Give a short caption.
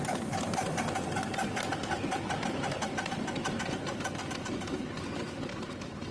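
Live-steam ride-on scale steam locomotive running, making rapid, even beats with a steady tone over them.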